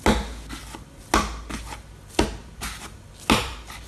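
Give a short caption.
Soft bread dough being kneaded by hand on a bamboo cutting board.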